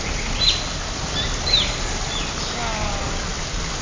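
Otters giving several short, high-pitched squeaky chirps that drop in pitch, with a lower falling call about three seconds in.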